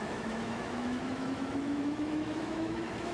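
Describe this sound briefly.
Hankyu Kyo-train Garaku electric train at a station platform.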